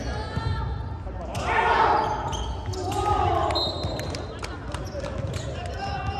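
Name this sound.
volleyball game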